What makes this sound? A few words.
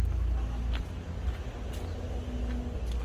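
wind noise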